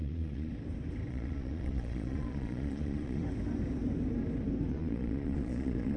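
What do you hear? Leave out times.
Minivan driving slowly up a ferry's internal vehicle ramp, heard from inside the van: a steady low engine and road rumble.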